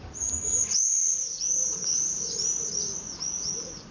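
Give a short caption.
Swifts screeching in flight in two bouts of rapid, shrill calls.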